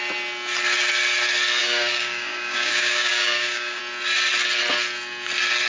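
Electric hair clippers buzzing steadily in a small room, swelling louder and fading back about four times as they cut hair.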